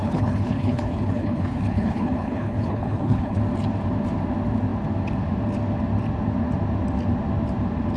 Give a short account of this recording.
Ackerstraße - TU Berlin quadrangle ambience. Former AEG building. [I used an MD recorder with binaural microphones Soundman OKM II AVPOP A3]